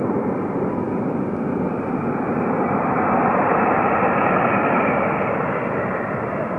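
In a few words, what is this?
jet airliner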